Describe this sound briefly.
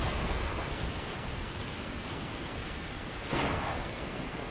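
Thunderstorm: a steady rushing of wind and rain, broken by about a dozen sharp thunder cracks.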